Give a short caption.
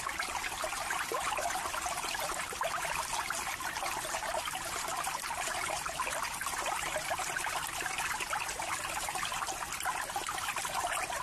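Aquarium water trickling and bubbling steadily, with many small pops and splashes.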